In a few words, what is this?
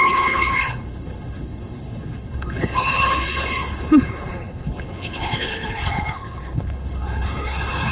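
goat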